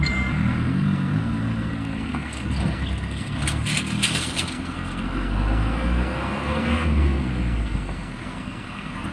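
Vehicle engine running in slow traffic, its low drone rising and falling in pitch as it pulls away. A few brief knocks and rustles come about three and a half seconds in.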